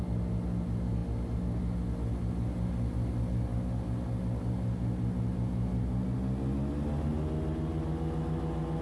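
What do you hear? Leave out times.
Airboat's engine and large air propeller running loud and steady as the boat travels.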